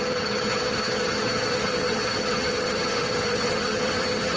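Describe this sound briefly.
Vacuum cleaner motor running continuously: a steady rush of air with constant whining tones, unchanging in pitch and loudness.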